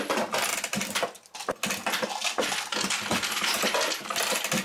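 Dillon 1100 progressive reloading press being cycled, with 9mm brass cases and loaded rounds clinking and rattling against metal in a dense, irregular stream of clicks.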